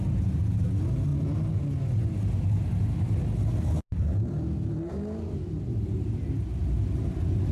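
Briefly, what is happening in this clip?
Performance cars driving past with their engines revving, the engine note rising and falling over a constant low rumble.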